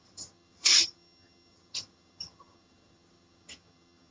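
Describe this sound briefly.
Hands handling long hair: a series of short, irregular clicks and rustles.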